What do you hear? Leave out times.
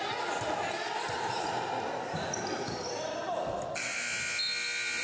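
Basketball game in a reverberant gymnasium: a ball bouncing on the hardwood floor and players calling out.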